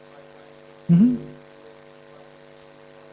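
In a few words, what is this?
electrical hum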